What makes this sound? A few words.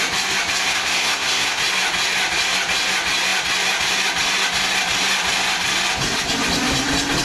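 diesel generator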